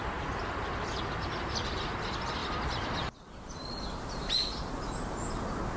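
Steady road and engine noise of a car driving slowly. It drops suddenly a little past halfway, then swells back up, and birds chirp a few times, short high calls.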